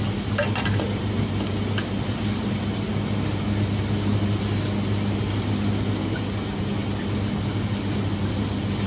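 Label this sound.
fuel filter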